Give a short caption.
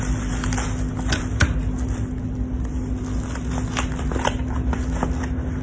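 Black plastic mailer bag rustling and crinkling as it is cut and pulled open with scissors, with scattered sharp crackles, over a steady low hum.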